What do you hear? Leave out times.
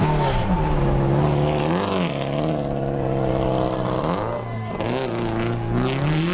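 Rally car engines run hard through corners, the pitch repeatedly climbing and dropping as the drivers work the throttle and change gear.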